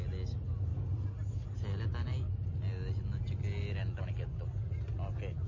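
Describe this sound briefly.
Passenger train running at speed, heard from inside the coach: a loud, steady low rumble, with voices talking over it.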